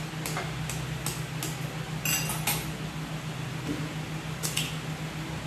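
A fork tapping a raw egg's shell to crack it open, about two to three light clicks a second, then a louder cluster of knocks about two seconds in and two more clicks near the end as the shell is broken apart. A steady low hum runs underneath.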